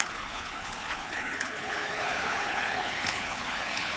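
Stadium crowd noise at a football game during a live play, with scattered faint shouts and a few sharp knocks, growing slightly louder as the play goes on.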